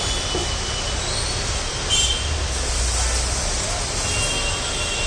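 Steady low rumble of passing road traffic, with a brief clink about two seconds in.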